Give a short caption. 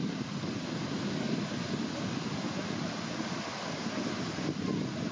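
Wind buffeting the microphone over small waves breaking on a beach.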